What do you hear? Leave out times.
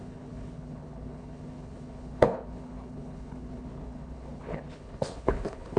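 Steady low hum of room tone broken by scattered sharp knocks.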